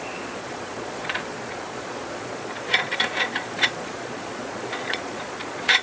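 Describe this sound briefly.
Steady rushing of flowing water.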